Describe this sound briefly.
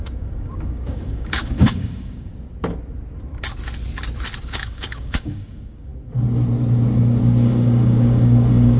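Sharp metallic clicks and clacks of an AR-15 rifle being handled.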